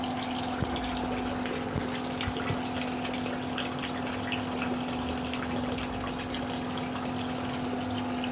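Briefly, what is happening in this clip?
Steady running-water noise in a fry tank with the constant low hum of a water pump, and a few small ticks and splashes.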